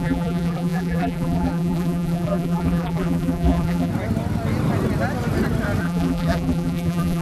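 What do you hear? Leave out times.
Motorcycle engines running steadily in a dense, continuous low rumble, with people talking over them.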